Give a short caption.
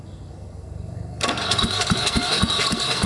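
A sharp snap as the jumper cable clamp meets the starter terminal.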